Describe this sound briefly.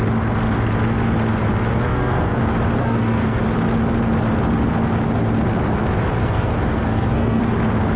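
Two-stroke stock outboard racing engine on a BSH hydroplane running hard at race speed, heard on board.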